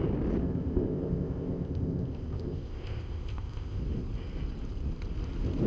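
Wind rushing over the microphone of a mountain biker's camera while riding a trail, as a steady low rumble, with a few light clicks and rattles from the bike.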